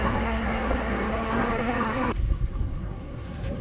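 Electric countertop blender running steadily as it blends a fruit smoothie, with a steady motor hum that cuts off abruptly about two seconds in. Quieter market background follows.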